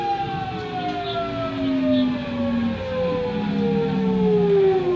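Nankai 1000 series train's VVVF inverter and traction motors whining during electric braking as it pulls into a station. The layered tones glide steadily downward in pitch as the train slows toward a stop.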